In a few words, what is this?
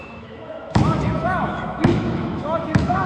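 basketball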